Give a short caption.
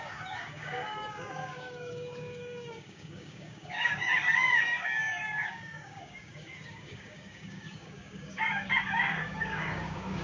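Roosters crowing.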